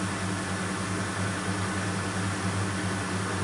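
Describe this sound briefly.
BEKO WMY 71483 LMB2 front-loading washing machine with a ProSmart Inverter motor, its drum speeding up into a spin.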